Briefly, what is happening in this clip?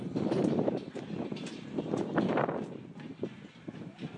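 Footsteps thudding and clattering on the deck of a swinging suspension footbridge, uneven and continuous, with indistinct voices mixed in.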